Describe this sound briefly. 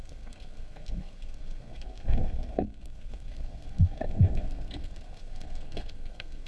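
Underwater ambience through an action camera's housing: a low steady rumble of moving water, scattered small clicks and crackles, and a few dull knocks.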